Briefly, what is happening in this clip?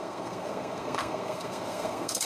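Small metal hand tool clicking while old stitching is worked out of a leather holster.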